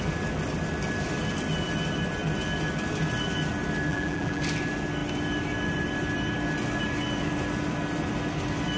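Vertical ring die biomass pellet mill running steadily under load while it turns out pellets: a dense, continuous mechanical noise with a few steady whining tones. A lower steady tone joins about three seconds in, and there is a single short tick near the middle.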